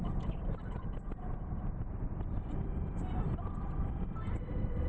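Steady low road and engine rumble inside a moving car at road speed.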